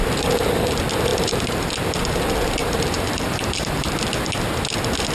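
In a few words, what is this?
underwater clicks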